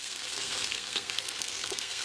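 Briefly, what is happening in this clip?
Napa cabbage, sliced meatballs, shallots and chilies sizzling steadily in a stainless steel wok, with small clicks and scrapes of a spatula stirring them against the pan.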